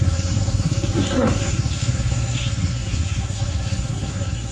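A steady low buzzing drone with a fast, even pulse, and one brief, louder pitched sound about one and a half seconds in.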